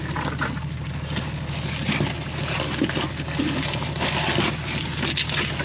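An engine running steadily, a low even drone, with scattered light clicks and knocks over it.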